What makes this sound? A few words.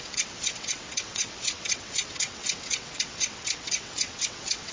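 ticking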